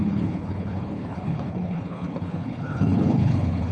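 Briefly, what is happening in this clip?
Many motorcycle engines running at low speed in a slow street procession.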